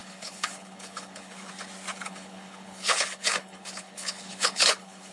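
Hard plastic pegboards and other items clicking and clattering as they are rummaged out of a box and lifted, with louder bursts of handling about three and about four and a half seconds in. A steady low hum runs underneath.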